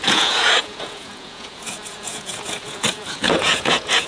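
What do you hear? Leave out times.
Metal twist-off lids being fitted and screwed onto large glass jars: scattered sharp clinks and taps of lid on glass and jar on a wooden table.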